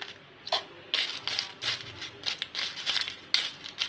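Ice being added by the spoon to a steel mixer jar of blended milk coffee: an irregular run of crunches and sharp clicks as the ice and the spoon knock together and against the jar.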